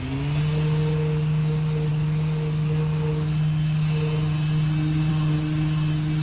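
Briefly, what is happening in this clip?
Random-orbital sander with dust extraction running steadily while sanding body filler on a car's wheel arch.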